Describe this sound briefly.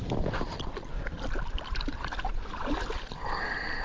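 Swim fins kicking and splashing through shallow water as a pontoon kickboat moves off the shore.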